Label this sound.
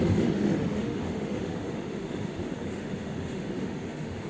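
freight train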